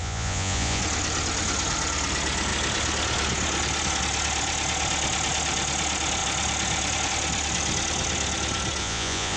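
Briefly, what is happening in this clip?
MGB GT's four-cylinder B-series engine idling from cold with a tapping noise, heard close up at the open bonnet.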